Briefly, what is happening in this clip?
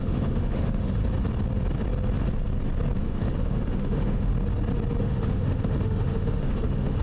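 Cessna 206 Turbo's turbocharged six-cylinder engine and propeller running at low power during the landing rollout, a loud steady drone heard from inside the cabin. A steady whine runs over it, drifting slowly lower in pitch.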